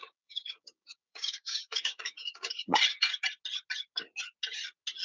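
A kitchen utensil stirring briskly in a large mixing bowl, clicking and scraping against the bowl about five times a second, getting steadier about a second in. This is meringue being mixed into pastry cream until no lumps remain.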